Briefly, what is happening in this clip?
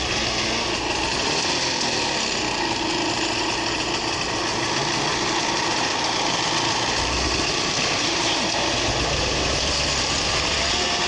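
Snowmobile engine running under way, its pitch rising and falling with the throttle.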